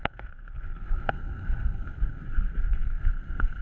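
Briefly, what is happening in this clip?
Mountain bike descending a rough trail, heard from an onboard camera: wind buffeting the microphone and the low rumble of the bike over the ground, with sharp knocks and rattles of impacts scattered throughout, over a steady high buzz.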